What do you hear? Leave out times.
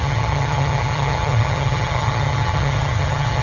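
Case IH 9240 tracked combine running steadily while shelling corn: a constant low diesel rumble with a steady whine from its machinery.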